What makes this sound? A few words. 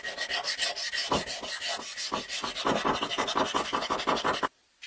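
rubbing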